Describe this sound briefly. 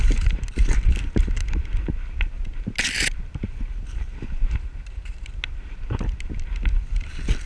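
A dog running through snow and dry corn stalks, heard from a camera on its back: irregular crunching, rustling and knocking as stalks and snow brush the mount, over a steady low rumble from the jostling camera.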